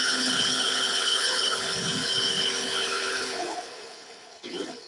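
Electric pressure washer's motor whining steadily with the hiss of spray as soap solution is sprayed onto an air conditioner's condenser coil. It cuts off about three and a half seconds in and starts up again near the end.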